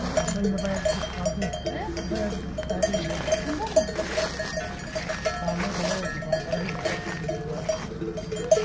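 Bells on grazing cattle clanking irregularly, with short ringing tones that keep recurring.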